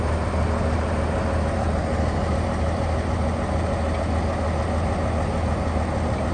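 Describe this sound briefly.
Heavy diesel engines of a crawler bulldozer and a log truck idling steadily, with two faint metallic clicks.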